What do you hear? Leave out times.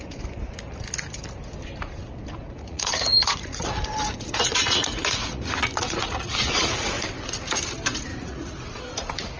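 Keys jangling.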